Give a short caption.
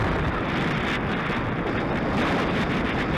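Wind buffeting the microphone while riding a bicycle.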